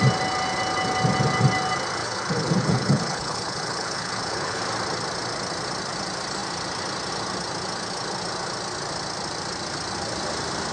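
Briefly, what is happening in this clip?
Express train running through a level crossing.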